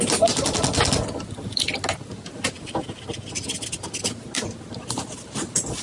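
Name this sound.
paper rubbing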